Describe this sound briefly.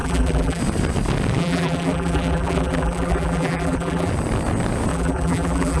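Steady rush of propeller and motor noise from a DJI 550 multirotor drone, mixed with wind buffeting on the microphone it carries, with faint steady high whines above.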